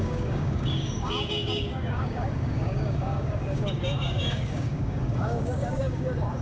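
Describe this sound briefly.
Busy street traffic: a steady rumble of vehicle engines.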